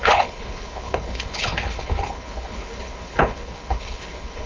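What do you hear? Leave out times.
Scattered light clicks and knocks of a radio chassis being handled on the workbench.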